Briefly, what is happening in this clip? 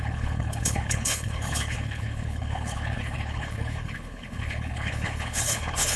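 Tata Hitachi Zaxis 33U mini excavator's diesel engine running steadily under load.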